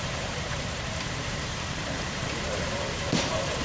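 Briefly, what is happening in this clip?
Jeep Wrangler engine idling low and steady while the vehicle sits stopped on a rock ledge, under short bursts of men's voices.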